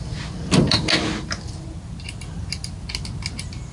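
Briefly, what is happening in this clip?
Clicks and knocks from handling a Vonyx megaphone and its handheld microphone.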